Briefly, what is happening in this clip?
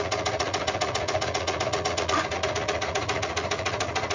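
HP 7475A pen plotter drawing, its motors driving the pen carriage and paper with a steady whir and rapid, even ticking.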